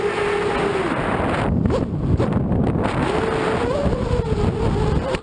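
Multirotor drone's electric motors and propellers whining, heard through its onboard camera with wind noise on the microphone. The steady whine drops in pitch about a second in, then wavers up and down as the drone comes down close to the ground, with a sharp dip and swing in pitch near the end.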